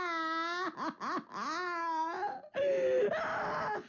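A woman wailing and sobbing: long drawn-out cries that dip and then rise in pitch, broken by shorter sobs.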